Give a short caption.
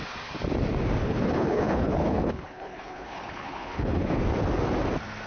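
Cars driving on the road, with wind rushing over the microphone of a moving car and engine and tyre noise.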